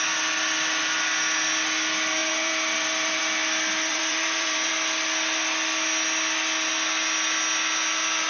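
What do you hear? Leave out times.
CNC router spindle running a single-flute 1/8-inch high-helix end mill through quarter-inch black ABS sheet at a fairly low spindle speed and a 40 inch-per-minute feed. A steady whine over a bright hiss of cutting.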